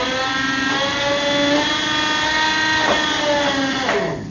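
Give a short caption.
12-volt, 46 lb thrust Newport Vessels electric trolling motor running out of water, a steady whine that shifts pitch with a click each time the tiller's speed switch is turned to another setting.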